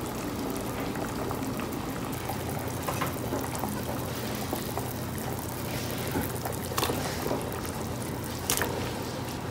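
Chicken and mushroom soup simmering in a stainless steel pot, bubbling faintly, with a few light clicks a few seconds apart.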